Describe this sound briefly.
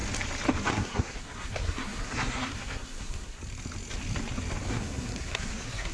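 Cross-country mountain bike (Santa Cruz Blur) descending a dirt and rock singletrack at speed: a continuous rumble of wind on the microphone and tyres on dirt, with frequent clatters and knocks as the bike rattles over roots and rocks.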